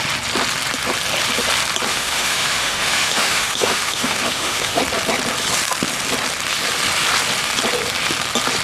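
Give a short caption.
Spice pastes frying in hot mustard oil in a metal kadai, stirred with a wooden spatula.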